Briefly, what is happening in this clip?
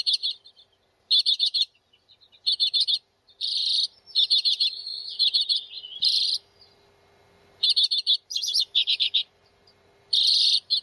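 Common redpolls calling: short bursts of rapid, high chattering notes, repeated again and again with brief pauses between them.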